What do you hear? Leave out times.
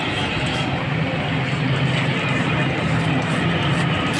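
Steady city street traffic noise.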